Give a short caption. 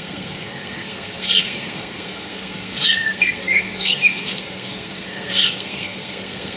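Birds singing outdoors.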